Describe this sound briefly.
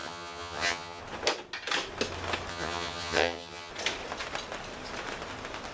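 Irregular light clicks, knocks and rattles of wiring and hoses being handled and moved about in a car's engine bay, over a low background rumble.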